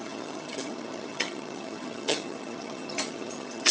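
Close-miked chewing of corn dipped in creamy spinach dip: wet mouth smacks and clicks roughly once a second, two coming close together near the end, over a steady low hum.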